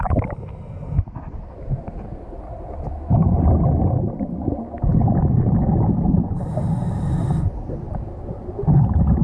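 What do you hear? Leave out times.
Scuba diver breathing through a regulator underwater: a short hissing inhale.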